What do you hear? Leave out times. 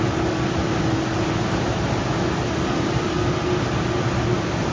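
Steady hum of industrial machinery at a paper slitter rewinder, with a constant mid-pitched drone over an even noise.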